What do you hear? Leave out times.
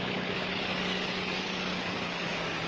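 Diesel super stock pulling tractor's turbocharged engine running at full throttle under load as it drags the weight sled. It is a steady sound: a constant low engine tone under a heavy rushing hiss.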